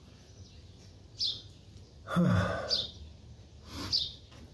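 A small bird gives about four short, high chirps, spread across the few seconds. About halfway, one short vocal sound falling in pitch, louder than the chirps, stands out.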